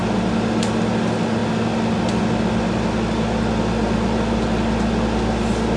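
Steady hum and hiss of a running room air conditioner, with a few faint clicks, the clearest near the end.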